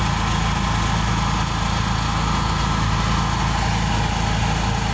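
Honda EU7000is inverter generator's fuel-injected engine running steadily on its first start-up break-in run.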